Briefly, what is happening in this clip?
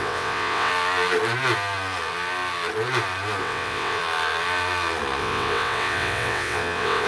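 Small handheld rotary tool (Dremel-type) running with a wire brush, scrubbing corrosion off a radio's battery contact. The motor's pitch wavers and dips as the brush bears on the contact and eases off.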